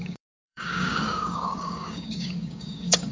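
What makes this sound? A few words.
breath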